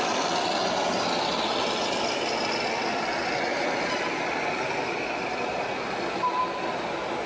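Diesel truck engine sound played by a 1/14 scale RC truck's sound unit as the model drives by, over the steady din of a large exhibition hall. A short high beep about two-thirds of the way through.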